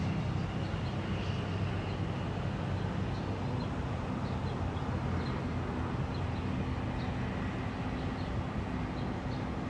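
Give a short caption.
Distant helicopter, a steady low droning hum that holds its pitch throughout, with faint scattered ticks above it.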